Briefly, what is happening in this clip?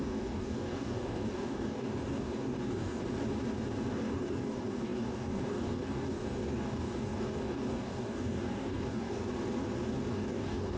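Steady driving noise heard from inside a moving car: engine hum and tyre and road rumble at an even speed.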